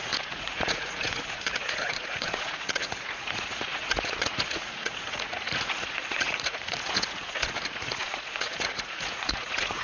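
A vehicle driving over a gravel dirt road: a steady rushing noise with many irregular sharp clicks of gravel and small stones striking.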